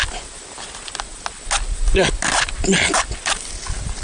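A wooden match scraped against a matchbox striker again and again, a series of short rasping strikes that fail to light it.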